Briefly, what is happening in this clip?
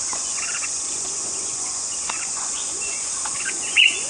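Red-whiskered bulbuls calling in short, scattered chirps.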